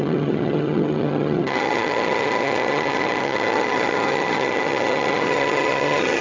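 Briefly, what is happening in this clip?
Forge burner and blower running with a steady rushing noise and no hammer blows.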